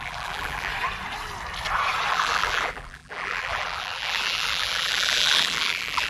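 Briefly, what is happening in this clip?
Radio-controlled off-road car driving through shallow water in a ditch, its wheels churning and splashing.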